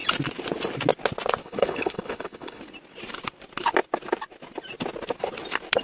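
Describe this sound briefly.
LEGO bricks being handled and snapped together by hand: irregular small plastic clicks, taps and rattles as pieces are picked from a loose pile and pressed into place, with a few brief pauses.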